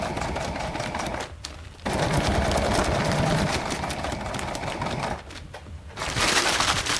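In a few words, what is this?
sewing machine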